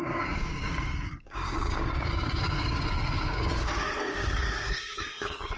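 Lion roaring: a short roar, then after a brief break about one and a half seconds in, a longer, rough roar.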